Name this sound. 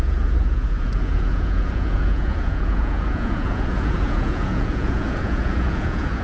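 siren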